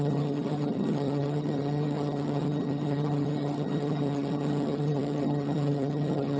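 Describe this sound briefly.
C-2A Greyhound's twin Allison T56 turboprop engines and propellers running steadily while the aircraft taxis on deck, heard from inside the cockpit.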